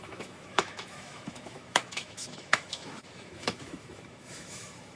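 A few sharp clicks and knocks, four louder ones about a second apart among fainter taps, over a low steady background.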